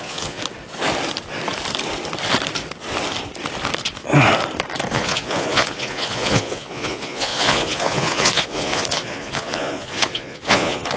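Irregular crinkling and rustling with scattered crackles, from luggage being hauled by hand along a rough track, with one louder rustle about four and a half seconds in.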